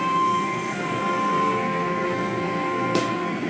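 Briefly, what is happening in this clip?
Automatic car wash tunnel running: steady mechanical noise of spraying water and cloth curtain mitters swishing over a vehicle.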